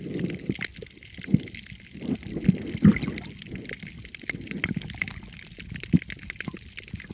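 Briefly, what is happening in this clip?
Muffled underwater audio from an action camera in its waterproof housing: irregular low rumbles and sloshing of water moving around the swimming diver.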